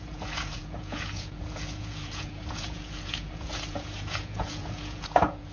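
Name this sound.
meat kneading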